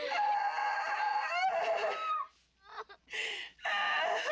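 A young girl screaming and crying in distress: one long, high wail, a brief break, then another long wail near the end.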